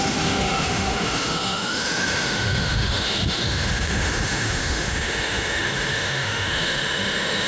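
Twin electric ducted fans of a large RC F-14 model jet whining over a steady rush of air while it taxis; the fan pitch drops about one and a half seconds in. A few sharp clicks about three seconds in.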